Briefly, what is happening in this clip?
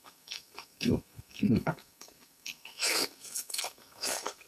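Close-up eating of crispy pata, deep-fried pork leg: irregular crisp crunches and chewing.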